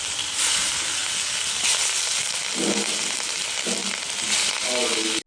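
Hilsa fish steaks frying in hot oil in an iron pan: a steady sizzle that grows louder as new pieces are slid in, about a half and one and a half seconds in.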